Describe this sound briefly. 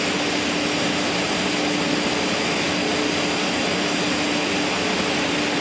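Beam panel saw running: a loud, steady machine noise with a constant hum, its blade motors spinning without a break.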